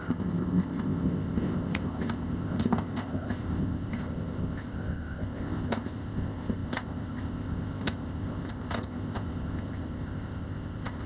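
A boat's engine running with a steady low drone, under a few sharp taps and cracks as eggs are broken against the rim of a mixing bowl.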